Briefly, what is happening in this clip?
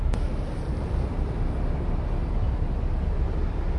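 Steady low rumble of a large ro-pax ferry's engines under way as it departs.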